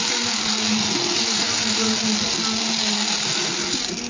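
Electric callus remover running, its spinning abrasive roller grinding against a male eclectus parrot's beak. The sound is a steady low motor hum under a high grinding hiss.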